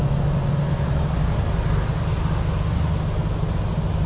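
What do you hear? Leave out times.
City bus driving along a wet road, heard from inside the passenger cabin: a steady low rumble from the engine and running gear, under a hiss of tyres on the wet surface.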